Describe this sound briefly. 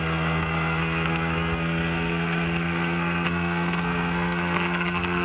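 Hyosung sport bike's V-twin engine running hard at high revs with wind rush over the bike.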